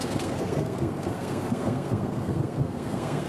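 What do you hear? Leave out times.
Heavy thunderstorm rain pouring down steadily.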